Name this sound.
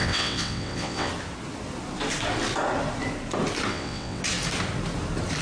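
footsteps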